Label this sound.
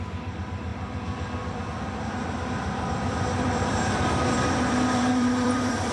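diesel locomotive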